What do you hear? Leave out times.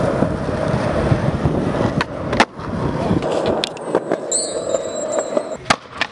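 Skateboard wheels rolling over asphalt, a steady rough rumble.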